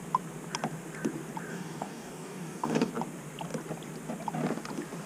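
A kayak trolling on calm water, heard faintly: a low steady hum with scattered small ticks and knocks.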